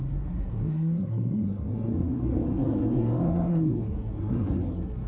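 2016 Corvette Stingray's 6.2-litre V8 under hard acceleration, heard from inside the cabin. The revs climb steadily, drop sharply at an upshift about three and a half seconds in, then pull on at lower revs.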